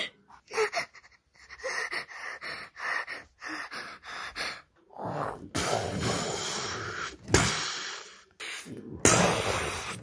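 A person gasping and panting in quick short breaths, then longer stretches of breathy rushing noise over the last few seconds.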